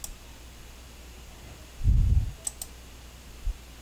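Computer mouse buttons clicking over near-silent room tone: a quick pair of clicks at the start and another pair just before three seconds in. A soft low thump comes a little after two seconds.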